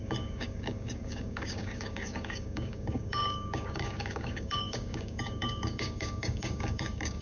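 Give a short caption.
Metal teaspoon stirring a thick paste of ground linden fruit, sugar and melted oil in a ceramic bowl, clinking against the bowl.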